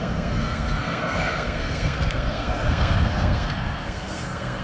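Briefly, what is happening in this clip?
Engines of two Kolb ultralight aircraft droning as they fly past together.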